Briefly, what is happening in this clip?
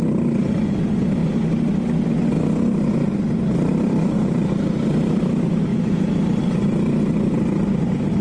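Racing kart's single-cylinder four-stroke engine running steadily and loud, its pitch holding fairly even.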